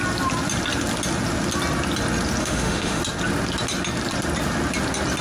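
Chopped ginger, garlic and green chillies frying in hot oil in a kadai: a steady sizzle full of small pops and crackles.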